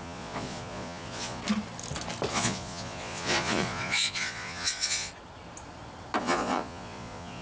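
Aerosol spray paint can and its plastic cap being handled: a series of short clicks and knocks, busiest about four seconds in and again around six and a half seconds.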